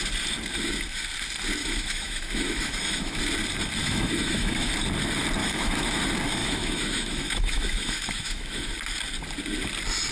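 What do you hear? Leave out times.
Mountain bike rolling fast downhill over dry grass and dirt: a steady rushing of tyre and wind noise on the camera.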